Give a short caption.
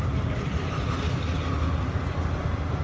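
A city tram rolls past close by on street rails with a loud, low rumble.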